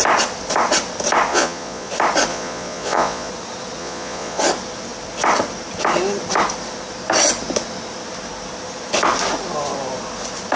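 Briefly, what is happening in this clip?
Knife chopping cucumber on a plastic cutting board.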